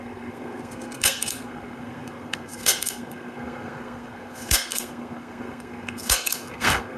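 Spring-loaded automatic center punch firing four times, once on each scribed hole mark in an aluminium block: each a sharp snap followed by one or two lighter clicks. A short scraping noise comes near the end.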